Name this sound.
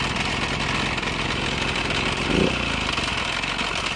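small engine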